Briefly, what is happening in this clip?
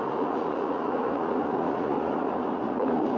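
Munich R 2.2 low-floor tram running along its track, heard from on board: a steady rolling rumble with a faint motor whine that grows louder.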